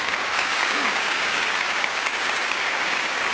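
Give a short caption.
Audience applauding steadily in a large hall. The clapping cuts in suddenly just after a brief moment of silence.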